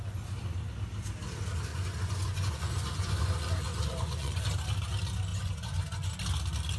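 A late-1960s Chevrolet Chevelle's engine rumbles at low speed as the car rolls slowly past, its low exhaust note swelling as it comes alongside about halfway through.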